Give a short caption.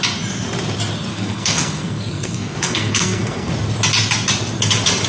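Caged white-rumped shamas fluttering and hopping, an irregular run of clicks and rattles from wings and feet against the cages.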